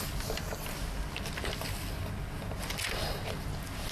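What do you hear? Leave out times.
A large paper sheet being handled and stuck onto a whiteboard: rustling and crinkling in spells, with a few sharp taps or clicks against the board.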